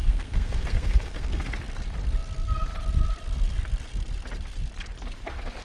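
Mountain bike riding fast down a dirt trail, heard from a helmet-mounted camera: heavy wind buffeting on the microphone over tyre noise and the bike rattling over bumps, with a short squeal about halfway through.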